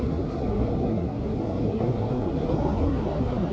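Sea surf washing and breaking steadily, swelling a little midway, with wind rumbling on the microphone.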